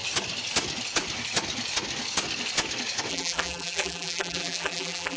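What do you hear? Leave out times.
Ruston Hornsby single-cylinder horizontal diesel engine running steadily at idle.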